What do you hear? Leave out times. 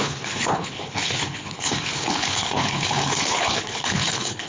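Thin clear plastic bag crinkling and rustling as hands rummage inside it, with a few sharper clicks.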